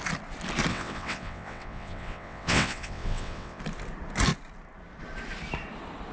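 Two sharp knocks or cracks about a second and a half apart, among lighter clicks and rustling.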